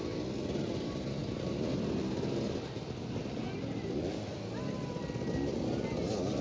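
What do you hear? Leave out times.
Several motoball motorcycles running and revving around the pitch, their engine pitch rising and falling constantly as riders accelerate and back off.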